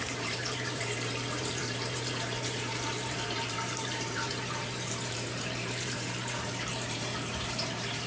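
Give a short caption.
Aquarium water trickling and splashing steadily as it circulates in the tank.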